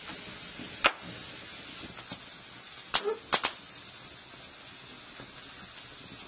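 Steady sizzling hiss of a burger patty grilling over an open wood and charcoal fire, with a few sharp crackling pops: one about half a second in and three in quick succession a little after two and a half seconds in.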